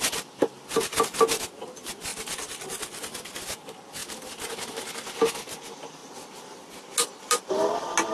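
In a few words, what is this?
pastry sheet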